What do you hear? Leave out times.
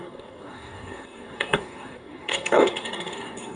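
A fork knocking and clinking against a cup: about five sharp knocks.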